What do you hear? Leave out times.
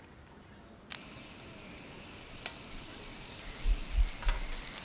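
Breaded corn dogs deep-frying in hot oil.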